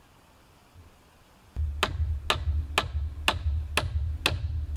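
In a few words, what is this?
hammer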